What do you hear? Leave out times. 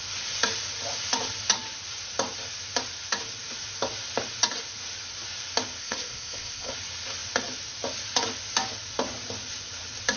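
Minced pork sizzling in a hot wok while a metal spatula stirs and scrapes it, with frequent sharp clicks of the spatula against the wok over a steady sizzle.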